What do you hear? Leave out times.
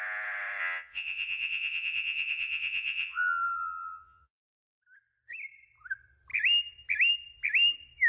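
Campo troupial (corrupião) singing: a varied run of clear whistled phrases, some gliding down in pitch, broken up by harsh buzzy notes, fast ticking rattles and quick runs of clicks.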